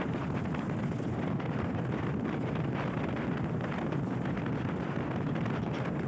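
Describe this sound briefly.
Steady wind noise rushing over the microphone of a camera on a motorcycle moving at road speed, with the bike's running noise underneath.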